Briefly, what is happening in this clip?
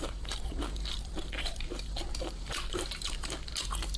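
A person chewing crunchy food close to a clip-on microphone: a quick, irregular run of crisp crunches and mouth sounds.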